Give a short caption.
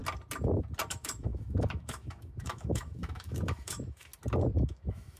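Trolley jack being pumped to lift the rear of the car.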